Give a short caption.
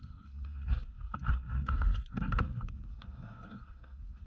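Underwater recording noise from a diving camera.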